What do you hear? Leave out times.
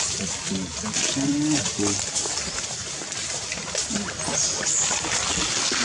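Dry leaf litter crackling and rustling as macaques shift and move on it, in many short irregular crackles.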